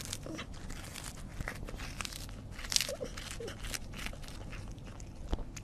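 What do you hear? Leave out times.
Cat chewing on a hard tan chew: a run of small, irregular crunching clicks.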